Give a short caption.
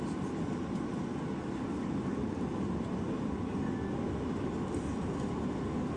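Boeing 737-800 cabin noise heard from a window seat over the wing: the CFM56-7B engines give a steady low rumble.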